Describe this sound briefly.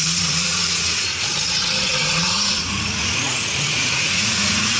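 Several off-road trial 4x4 engines revving hard under load as the trucks climb a steep rocky bank, the revs rising and falling and overlapping, over a steady high hiss.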